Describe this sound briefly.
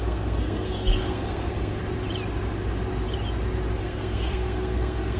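Outdoor background noise.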